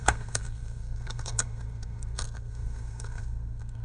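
Small sharp clicks and taps as gloved hands handle the parts of an opened MacBook Pro, the loudest about a third of a second in, over a steady low hum.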